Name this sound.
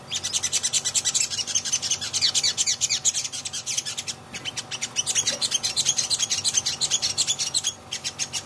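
sunbird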